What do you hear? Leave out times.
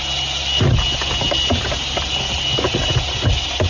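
Plastic glove box of a Mercedes C-Class W204 being worked back into its place in the dashboard: irregular knocks and clicks of plastic against plastic.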